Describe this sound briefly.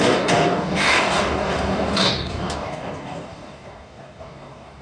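Loud metal clatter and grinding as a crane takes up a heavy load on its hook, chain and crane scale.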